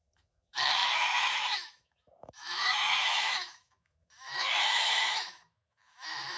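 Nigerian Dwarf doe in labor bleating loudly: four long, strained cries in quick succession, each lasting about a second.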